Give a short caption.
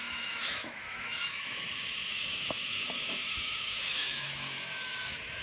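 Hartnett 500 mm electric log saw bench.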